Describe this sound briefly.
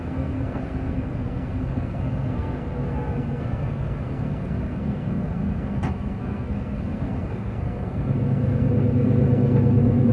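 Engine and road noise of a semi-trailer truck under way, heard from inside the cab: a steady low drone with a few held low engine tones.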